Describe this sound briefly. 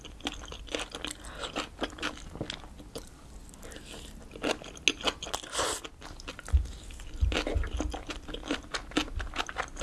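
A person chewing food close to the microphone.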